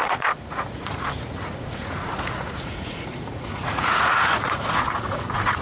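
Handling noise as gloved hands grease a steel speedometer inner cable with a tube of white lithium grease over a cardboard sheet: a few sharp clicks just after the start, a longer scrape about three and a half seconds in, and a cluster of clicks and scrapes near the end.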